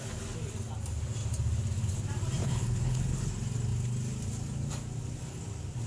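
A motor vehicle passing by: a low engine rumble that swells to its loudest a little before halfway and then fades away, with faint indistinct voices in the background.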